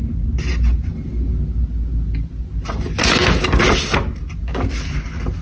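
Folded paper user manual rustling as it is handled and unfolded, with one short louder crackle of paper about three seconds in and faint handling rustles otherwise.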